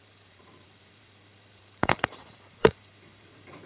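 Handling noise: after a quiet start, a quick cluster of sharp clicks about one and a half seconds in, then one louder knock about a second later and a faint rustle near the end.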